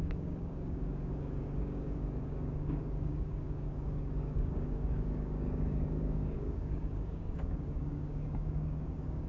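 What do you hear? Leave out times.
Engine and road noise inside a moving car's cabin: a steady low rumble with the engine hum drifting slightly in pitch.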